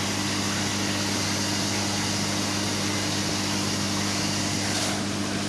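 Steady low electrical hum with an even hiss, the background drone of running aquarium equipment such as pumps and ventilation around a reef tank.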